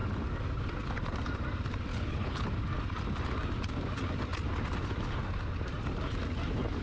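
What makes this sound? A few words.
ATV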